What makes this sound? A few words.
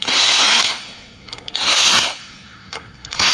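spray can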